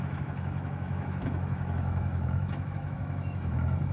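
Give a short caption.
Diesel engine of a small Komatsu crawler bulldozer running steadily under work.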